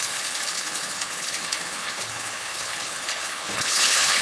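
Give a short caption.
Onion and garlic-ginger paste sizzling in hot oil in a non-stick pot, stirred with a silicone spatula, as the onion's water cooks off.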